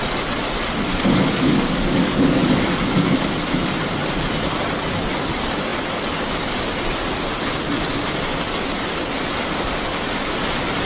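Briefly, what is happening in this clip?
Steady rain with rumbles of thunder.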